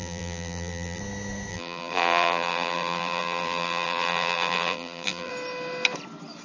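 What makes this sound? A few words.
drill press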